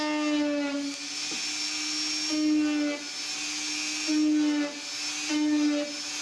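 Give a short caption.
Small electric rotary tool running with a steady whine as its hollow tube bit is pressed again and again into the model wing's surface through a rivet template, cutting ring-shaped scale rivet marks.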